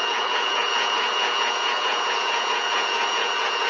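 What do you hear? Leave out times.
Electric stand mixer running at a steady speed, its beater working a wet cake batter in a plastic bowl; a constant motor whine with a few steady tones.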